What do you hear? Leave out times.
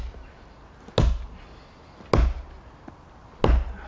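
A small Hultafors Hunters Axe chopping into a small tree trunk.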